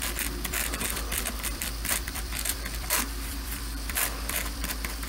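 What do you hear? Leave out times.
Ballpoint pen writing on paper: a run of short, quiet scratchy strokes over a steady low hum.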